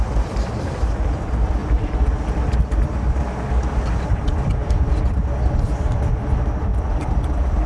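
Steady low rumble of wind buffeting the microphone, with faint scattered clicks over it.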